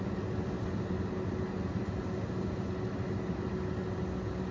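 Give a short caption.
Scania P380 vacuum excavator truck running steadily, with a steady mechanical hum.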